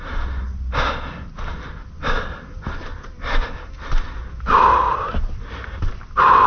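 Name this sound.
breathing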